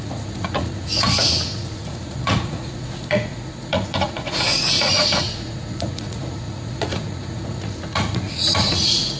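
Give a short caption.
A slotted spatula scraping and pressing burger buns on a ridged grill pan, with several short bursts of sizzling as the buns toast in butter and a few sharp clicks of the spatula against the pan. A steady low hum runs underneath.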